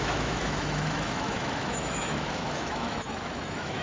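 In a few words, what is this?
street traffic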